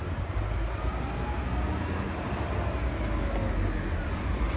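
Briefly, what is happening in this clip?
New Flyer D60HF articulated diesel city bus pulling away and passing close by, its engine running loud and low and rising in pitch as it accelerates through the gears.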